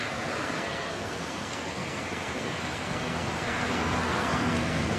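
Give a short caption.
Fast-flowing floodwater rushing past in a steady, even rush.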